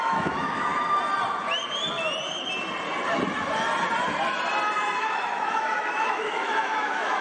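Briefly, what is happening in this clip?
Arena crowd cheering and shouting, many voices at once.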